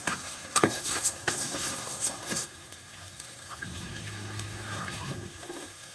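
Wooden spoon stirring rice in a steel saucepan, with scrapes and knocks against the pan for the first couple of seconds. Then a kitchen tap runs water into a small cup, with a low steady hum for about a second and a half.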